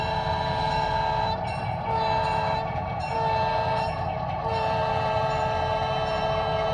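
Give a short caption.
Model diesel locomotive's sound-decoder horn sounding a multi-note chord.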